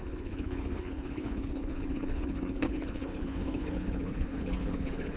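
Boat motor running at a steady speed with a constant low hum.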